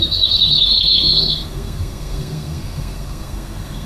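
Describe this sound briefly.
Songbirds singing: short high phrases.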